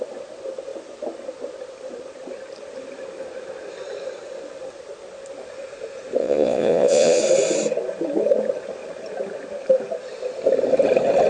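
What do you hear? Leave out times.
A scuba diver's breathing heard underwater. It comes as about four breaths, each with a short hiss from the regulator and the bubbling rumble of exhaled air.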